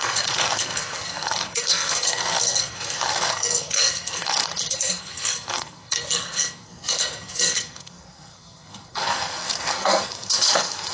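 Makhana (puffed lotus seeds) being stirred in ghee in a steel wok with a metal spatula: irregular scrapes and clinks of the spatula on the pan as the seeds are turned, over a light sizzle of the ghee, while they roast toward crunchy. The stirring stops for about a second a little past halfway.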